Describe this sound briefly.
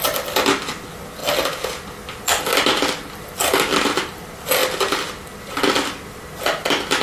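Mouthful of four wasabi-coated peanuts being chewed with the mouth closed.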